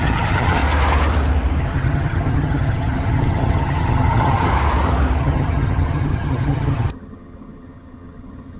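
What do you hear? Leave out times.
Union Pacific diesel locomotives passing close by: a steady, deep engine rumble.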